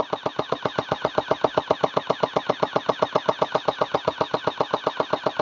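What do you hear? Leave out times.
Electric gel ball blaster firing on full auto: a rapid, even rattle of its motor-driven gearbox cycling shot after shot.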